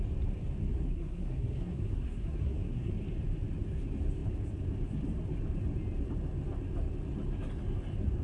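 Passenger train running, heard from inside the carriage: a steady low rumble of the wheels on the rails.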